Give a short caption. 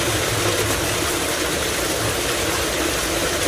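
Tubewell water gushing steadily from a large outlet pipe into a concrete tank.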